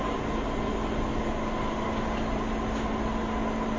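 Cabin noise of a moving Kawasaki-built SMRT C151 metro train: a steady rumble with a steady hum and a higher whine.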